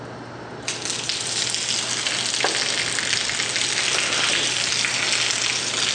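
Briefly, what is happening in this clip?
Backed-up drain water spraying out around a loosened cleanout cap on a clogged sanitary drain pipe.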